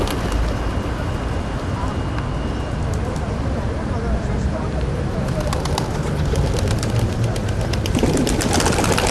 Ivan pl.Zajc, Rijeka, Pigeons Invasion